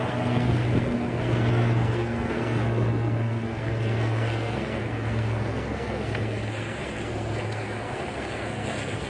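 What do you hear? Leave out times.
Engine of a small passenger boat running as it pulls away, a low throbbing hum that slowly fades. Wind is on the microphone throughout.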